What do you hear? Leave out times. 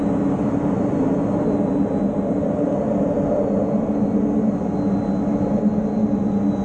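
F-16 fighter jet noise heard from inside the cockpit in flight: a steady engine and airflow rush with low steady hums.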